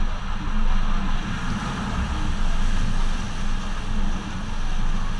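Toyota Tacoma pickup driving along a wet, muddy field track, heard from a camera mounted outside the cab: wind buffets the microphone over the truck's running noise, and the tyres swish through mud and water, the hiss growing about one and a half seconds in.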